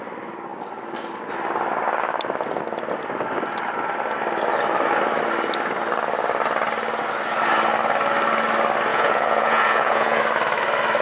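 Aerospatiale AS332L1 Super Puma twin-turbine helicopter flying in close on approach. Its rotor and turbine noise grows louder as it nears.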